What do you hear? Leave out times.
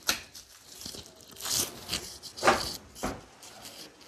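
Rummaging in a kitchen utensil drawer: a series of irregular clacks and knocks from utensils and the drawer, with plastic wrapping crinkling.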